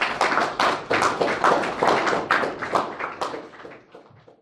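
Audience applauding with many overlapping hand claps, thinning out and dying away near the end.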